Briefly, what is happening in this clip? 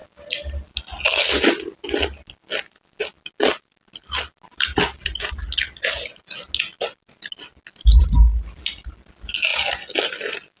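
Close-miked chewing of pani puri: the crisp, hollow puris crackle and crunch in the mouth in a dense run of small clicks.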